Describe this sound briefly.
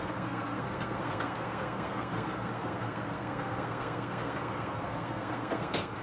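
Laminar flow hood's blower fan running with a steady hum and rush of air.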